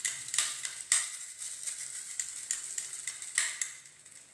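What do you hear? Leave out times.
Small stainless-steel herb mill being worked over a bowl to shred parsley onto minced meat.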